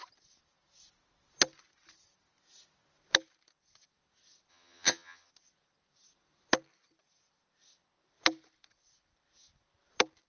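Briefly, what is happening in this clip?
Jersey-pattern axe chopping a notch into a log to buck it.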